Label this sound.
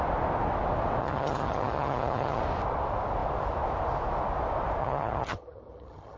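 wind noise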